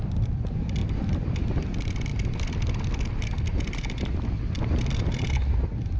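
Wind buffeting the camera microphone on a fast mountain-bike descent, with the clatter and rattle of the bike and tyres running over a rough dirt and gravel trail.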